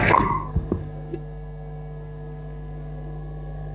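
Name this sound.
applause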